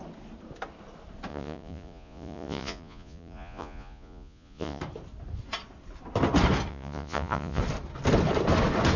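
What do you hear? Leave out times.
Old electric stove being lifted and slid into a pickup truck bed: its sheet-metal body scrapes over the tailgate and bed liner.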